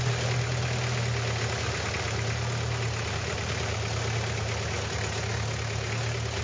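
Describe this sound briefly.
Off-road 4x4 engine idling close by.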